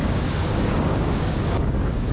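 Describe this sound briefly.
Wind buffeting the microphone, mixed with the rush of water along the hull of a power boat running at speed across flat sea: a loud, steady roar.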